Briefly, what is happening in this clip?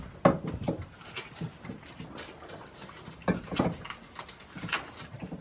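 Goats feeding from red bowls held in a man's hands in a small wooden shed: irregular knocks and clatter against the bowls and boards.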